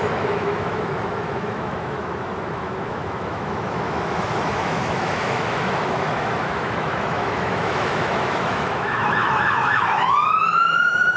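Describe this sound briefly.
Steady road traffic noise from the bridge's roadway.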